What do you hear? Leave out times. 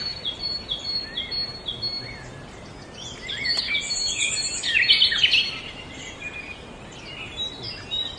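Forest birds singing and calling, several at once, with chirps and runs of short, evenly spaced high notes.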